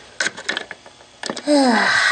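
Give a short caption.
A few light clicks.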